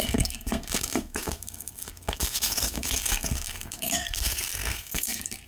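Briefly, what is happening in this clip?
Ice cubes cracking and popping loose as a light blue ice cube tray is twisted and pressed, a run of irregular snaps and crackles with short pauses, and freed cubes clinking into a glass tumbler.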